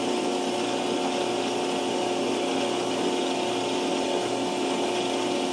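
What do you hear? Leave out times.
Metal lathe running steadily with a constant hum from its motor and spindle, not yet cutting.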